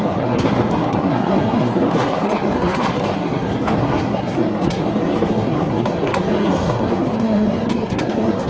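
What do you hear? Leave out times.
Cabin sound of a 2001 Scania CN94UA OmniCity city bus under way: steady engine and road noise with rattling from the body and fittings.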